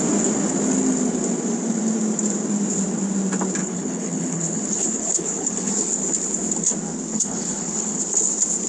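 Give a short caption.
Toyota MR2 Spyder's mid-mounted 1.8-litre four-cylinder engine running at low speed as the car rolls slowly, heard from inside the cabin, its pitch drifting with the throttle.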